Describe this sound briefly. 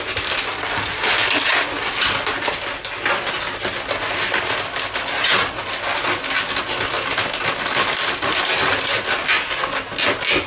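Latex modelling balloons squeaking and rubbing against each other as they are twisted into small bubbles and wrapped together, with irregular squeaks and creaks, some sharper than others.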